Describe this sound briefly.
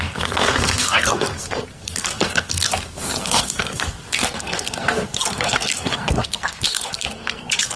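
Crunching and chewing of Takis Intense Nacho rolled tortilla chips close to the microphone: a steady run of sharp, crisp crunches.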